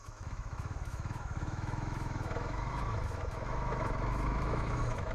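Motorcycle engine pulling away and gathering speed, its rapid firing pulses getting steadily louder.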